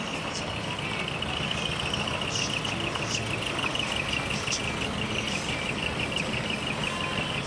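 Small cab-over decorated truck's engine running steadily at low speed as the truck rolls slowly across gravel, a low steady exhaust note.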